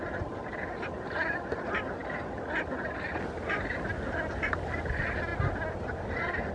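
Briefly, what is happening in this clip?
A flock of red-breasted geese and brent geese calling: a steady chatter of many short, overlapping calls.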